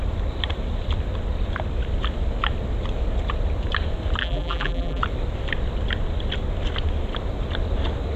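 A wild boar chewing and crunching feed off the ground: irregular short crisp crunches, a few a second, over a steady low background rumble.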